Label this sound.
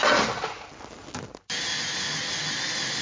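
drill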